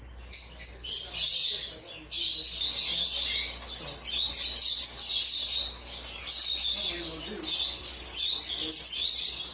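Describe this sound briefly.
Small caged pet birds chirping rapidly and continuously in many overlapping high-pitched calls, over a steady low hum.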